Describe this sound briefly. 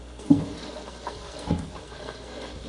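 Isopropyl rubbing alcohol poured from a plastic bottle onto felt in the bottom of a glass fish tank: a quiet trickle of liquid, with a few light knocks from handling the bottle and tank.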